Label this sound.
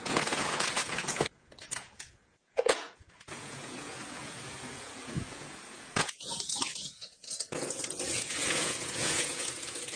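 hair dryer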